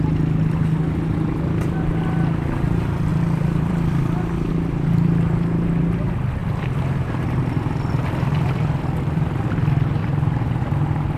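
A motorboat engine running steadily, a low droning hum that weakens briefly a little past halfway, over a faint wash of wind and water.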